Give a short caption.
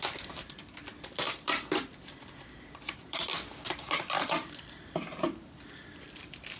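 Tape being peeled off the lid of a small plastic cup in several short pulls, in about four bursts of crackling.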